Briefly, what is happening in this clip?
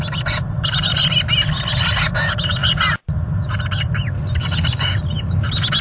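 Chickadee nestlings begging with rapid, high chirps as a parent feeds them.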